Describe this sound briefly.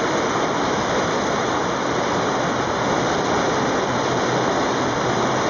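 Swollen river in flood, fast brown floodwater rushing over rapids and standing waves as a steady, loud rush of water.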